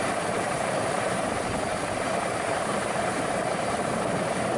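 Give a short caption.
Steady helicopter engine and rotor noise heard from aboard the helicopter.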